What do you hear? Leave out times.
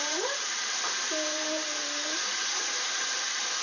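A steady hiss.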